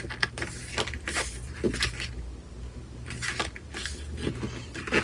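Paper pages of an album photo book flipped through quickly by hand: faint, irregular papery swishes and flicks, with a brief pause about halfway through.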